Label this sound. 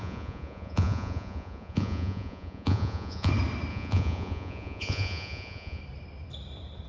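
basketball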